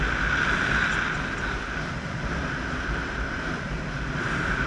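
Steady rush of wind over a camera microphone in paraglider flight, a constant buffeting rumble with a hiss on top.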